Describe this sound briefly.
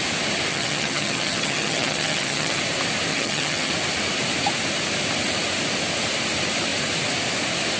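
A small waterfall, two thin streams of water pouring into a pool, making a steady, even rushing hiss.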